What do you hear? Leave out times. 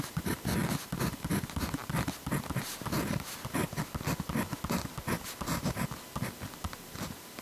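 Ballpoint pen writing on notebook paper: a close, steady run of short scratching strokes.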